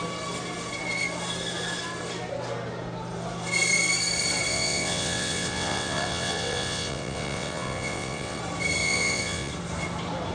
Máquina cortando pé de boi.
Machine cutting ox foot.
Brazil, 27 January 2018